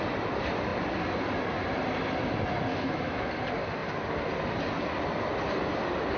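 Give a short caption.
Container freight train passing close at speed behind diesel locomotives.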